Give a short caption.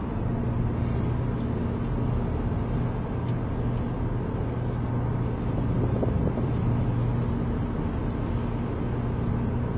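Ship's engines running with a steady low drone over a constant rush of wind and sea.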